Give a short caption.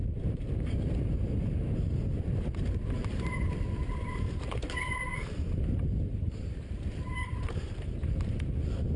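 Mountain bike descending a rocky singletrack: wind rumbling on the camera microphone, with the bike rattling and knocking over rocks and roots. Short squeaks come a few times, in small clusters.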